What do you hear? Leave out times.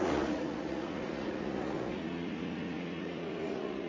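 Stock car engines racing on an oval track, heard from in the car: a steady engine note that jumps in pitch a few times as it revs, with the falling sweep of other cars passing several times.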